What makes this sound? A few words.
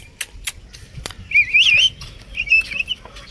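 animal calls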